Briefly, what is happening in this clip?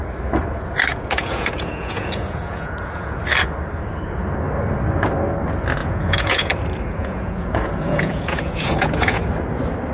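Scattered metallic clicks and clinks of a ratchet and socket extension working on a starter's mounting bolts, irregularly spaced, over a steady low rumble.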